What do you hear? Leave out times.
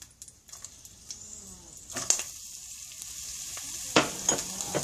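Chopped onion and curry leaves hitting hot oil in a non-stick pan.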